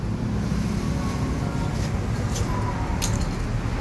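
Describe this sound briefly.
Steady low mechanical rumble.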